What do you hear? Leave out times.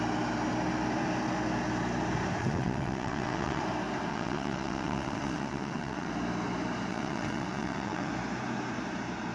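JCB 3DX backhoe loader's diesel engine running steadily under load as it pushes soil with its front bucket, the engine sound slowly fading as the machine works farther away.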